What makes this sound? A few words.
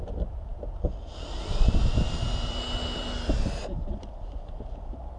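cordless drill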